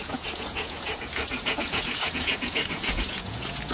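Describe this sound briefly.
A litter of young puppies eating soft food off a tile: a constant patter of quick, wet smacking and chewing clicks.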